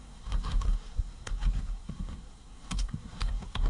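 Typing on a computer keyboard: separate keystroke clicks coming in a few short runs, with dull thuds beneath them.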